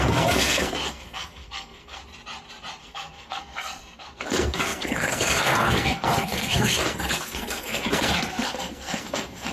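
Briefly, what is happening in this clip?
Two Shih Tzu dogs play-wrestling, with dog breathing and vocal sounds and scuffling on a quilt, in two bouts.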